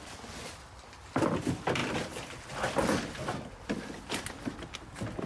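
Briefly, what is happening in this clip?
Footsteps through leaf litter and dry undergrowth, with stems brushing against clothing.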